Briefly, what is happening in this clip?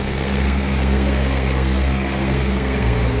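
Diesel tractor engines running steadily as two tractors hitched back to back pull against each other in a tochan tug-of-war, with crowd voices over them.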